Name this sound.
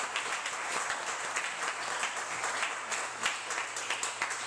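audience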